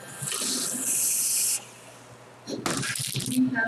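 A sub-ohm vape, a 0.19 ohm coil fired at about 130 watts, drawn on in one long hiss that lasts about a second and a half. After a short pause there is a sharp click, then a breathy exhale of vapour.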